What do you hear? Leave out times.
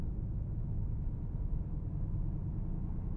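Truck's engine and road noise heard inside the cab as it pulls away from a stop and accelerates to about 40 mph.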